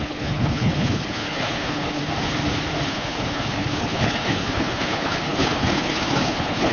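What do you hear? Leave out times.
Long freight train hauled by two class 40 (EA) electric locomotives rolling across a steel truss railway bridge: continuous rumble and clatter of wheels.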